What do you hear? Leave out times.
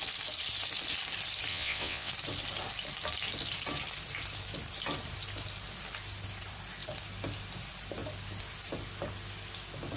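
Garlic slivers, nigella seeds and dried red chillies sizzling in hot oil in a frying pan, stirred with a spatula that clicks and scrapes against the pan. The sizzle fades steadily as the heat is turned down.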